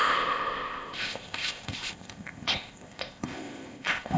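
A woman's sigh: a breathy exhale at the start that fades away over about a second. Faint small clicks follow, and a brief murmur of her voice comes near the end.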